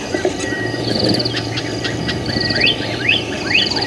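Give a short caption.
Evening chorus of wild birds in the bush.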